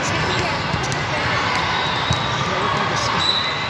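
A few sharp thuds of a volleyball being bounced on the court floor and served, over a steady murmur of voices in a large, echoing hall.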